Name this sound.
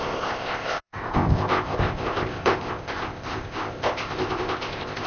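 rain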